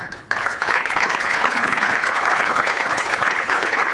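Audience applauding at the end of a talk. A few claps at first, then full, steady applause about half a second in.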